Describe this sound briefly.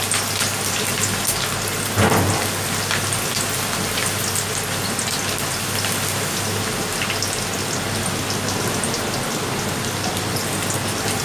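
Chopped onion, garlic and ginger frying in hot oil in an aluminium karahi, a steady crackling sizzle as a spatula stirs them: the tempering for a dal.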